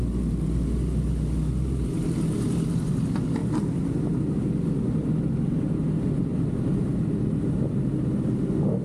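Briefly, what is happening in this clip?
Sport-bike engines idling steadily at a standstill, led by the Kawasaki ZX-6R's inline-four under the camera.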